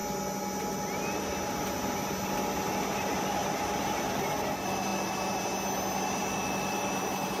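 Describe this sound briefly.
Plastic extruder line running: a steady mechanical hum and whine from the feed motor and extruder drive.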